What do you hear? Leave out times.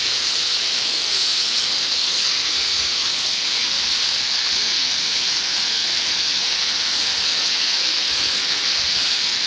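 Waterfall pouring over rock ledges into a shallow pool: a steady, loud rush of falling and splashing water.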